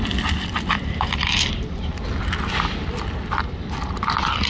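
Cat crunching dry kibble from a plastic cup, crisp irregular clicks and crackles. Near the end, a quick cluster of rattles as dry kibble spills from the tipped cup onto paving stones.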